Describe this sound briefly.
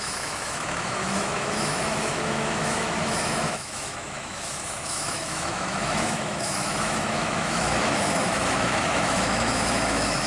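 UD Quester truck's diesel engine revving under load as it pulls through deep mud.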